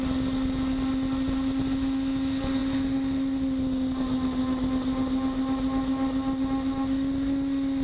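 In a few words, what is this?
CNC spindle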